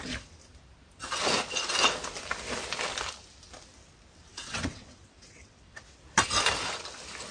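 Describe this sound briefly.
Metal scoop clinking and scraping against the brick stove around its firebox, with wood chips and shavings rustling as they are handled. The sound comes as irregular sharp clinks and several longer scraping, rustling stretches.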